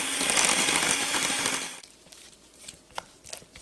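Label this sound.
hand mixer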